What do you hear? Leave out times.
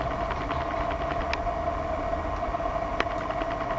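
Steady mechanical hum with a constant pitched drone, broken by irregular sharp clicks.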